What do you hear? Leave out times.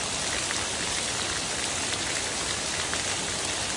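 Heavy rain falling steadily on a paved yard and foliage, an even hiss, with a stream of roof runoff splashing onto the pavement.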